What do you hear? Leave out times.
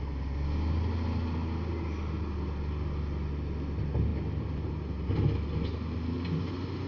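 Komatsu WA300 wheel loader's diesel engine running while it works a stockpile.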